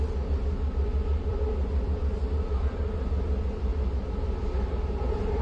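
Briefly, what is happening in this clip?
A BART train in motion, heard from inside the passenger car: a loud, steady rumble from the running gear.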